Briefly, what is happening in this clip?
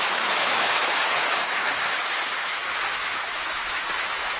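Sea surf: a steady hiss of moving water.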